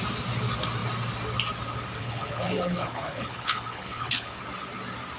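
A cricket chirping in a high, evenly pulsing trill, over a steady low hum, with a few faint clicks.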